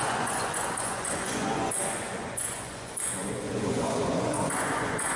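Table tennis rally: a rapid run of sharp clicks as the ping-pong ball is struck by the bats and bounces on the table.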